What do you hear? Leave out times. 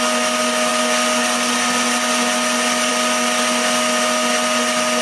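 Emsan stand mixer running steadily at one speed, its beater whipping egg yolks to a foam in a stainless steel bowl: a constant motor hum with a steady whine over it.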